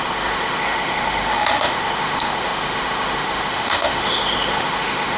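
Two clicks of a laptop's pointer button, about two seconds apart, each a quick click-clack of press and release, over a faint steady hum.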